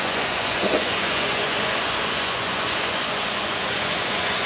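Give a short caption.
A car horn sounding five quick toots in a row, over the steady hiss of traffic on a rain-wet city street.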